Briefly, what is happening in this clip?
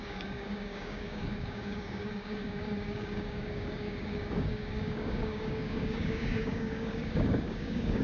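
Wind rushing over the microphone of a camera on a moving bicycle, with the rumble of tyres on the paved trail and a steady hum throughout.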